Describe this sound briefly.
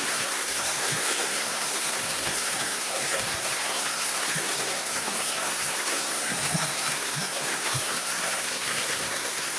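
Shallow rocky stream rushing and splashing over boulders in small rapids.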